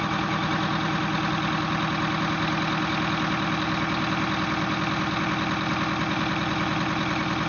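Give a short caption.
Rear-mounted diesel engine of a Blue Bird Wanderlodge bus catching just after a start and running steadily at idle, on a test run after its water pump was fixed.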